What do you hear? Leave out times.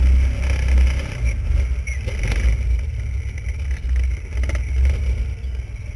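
Vintage snowmobile's two-stroke engine running under way, the pitch and loudness rising and falling as the sled travels over snow.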